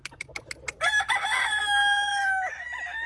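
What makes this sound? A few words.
rooster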